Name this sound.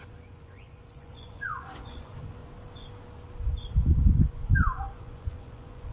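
animal call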